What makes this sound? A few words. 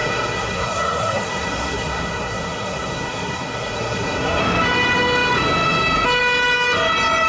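siren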